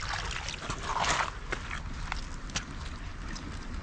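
Rustling and scraping as a trapped beaver in its foothold trap is handled on wet gravel, with a short louder scuffle a little over a second in and a few light clicks after it. Water trickles faintly underneath.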